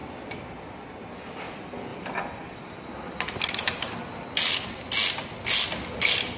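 Ratchet wrench clicking in regular strokes, a little under two a second, from about four and a half seconds in, after a few scattered clicks. It is tightening the bolt of an insulation piercing cable connector.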